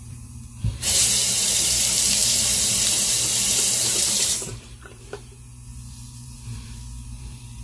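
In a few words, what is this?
faucet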